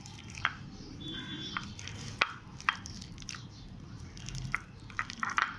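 Wet squelching of a hand squeezing and mashing sticky wood apple pulp in a ceramic bowl, with a few sharp clicks and smacks at irregular moments.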